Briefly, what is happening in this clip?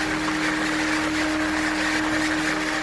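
Running noise of an express train heard from a passenger coach window at speed: wheels on rail and wind, with a steady hum.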